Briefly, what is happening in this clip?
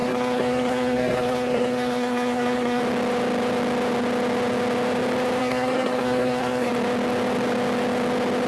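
Quadcopter's electric motors and propellers running in flight, a loud, steady hum picked up by a phone mounted on the drone.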